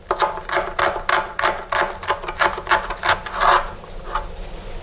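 Kitchen knife slicing a half head of cabbage into thin shreds on a cutting board, quick even strokes about five a second, each a short crisp crunch. The strokes stop about four seconds in.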